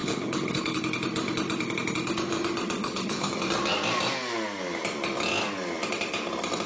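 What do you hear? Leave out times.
Husqvarna 266 XP two-stroke chainsaw running through a custom exhaust pipe that replaces its stock muffler.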